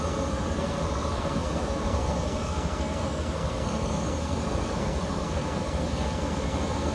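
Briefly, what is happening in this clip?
Turbine whine and rotor noise of a tour helicopter, heard from inside the cabin.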